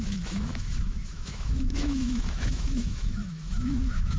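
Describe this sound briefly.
American bison cows grunting, a series of short, low, wavering grunts: a sign that they are stressed at being separated from the herd.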